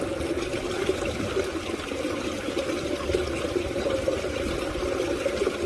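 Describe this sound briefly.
Water pouring steadily into a small ditch, a continuous splashing rush with no breaks.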